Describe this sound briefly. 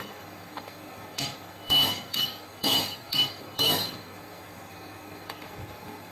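Hammer tapping a small camshaft bearing into its bore in a Yamaha FZ150i cylinder head. About fifteen sharp metallic strikes, each with a short ring, come in clusters of one to three with pauses between, as the bearing is driven in evenly a little at a time.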